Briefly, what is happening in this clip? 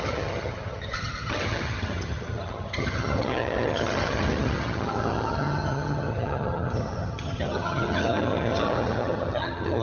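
A doubles badminton rally: rackets strike the shuttlecock in repeated sharp hits at irregular intervals, echoing in a large sports hall. Men's voices talk over the play.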